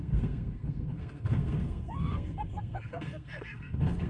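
Fairground ride moving with a steady low rumble. From about two seconds in comes a quick run of short high-pitched calls, each rising and falling.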